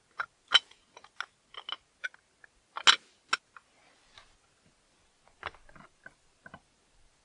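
Sharp clicks and light taps of a glass lens being handled and seated in the painted metal front bezel ring of an antique bicycle lantern. Two louder clicks stand out, about half a second in and about two and a half seconds in, with a cluster of softer taps near the end.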